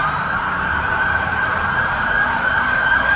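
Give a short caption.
Several emergency-vehicle sirens sounding at once, overlapping slow rising-and-falling wails.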